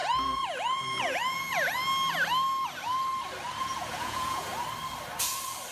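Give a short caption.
Fire truck siren sounding a fast yelp.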